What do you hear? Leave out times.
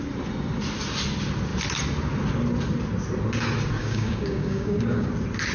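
Hollow plastic draw balls being handled and twisted open, giving scattered sharp clicks and knocks over a steady low room hum.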